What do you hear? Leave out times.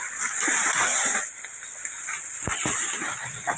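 Leaves and twigs rustling and snapping as an Asian elephant pulls at and browses on leafy undergrowth, with scattered small crackles and a couple of sharper snaps.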